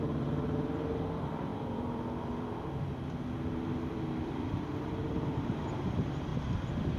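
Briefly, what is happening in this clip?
A Boeing 757-200 jet passing overhead, its engines giving a steady rumble with a held hum of tones that fades in and out. Wind buffets the microphone.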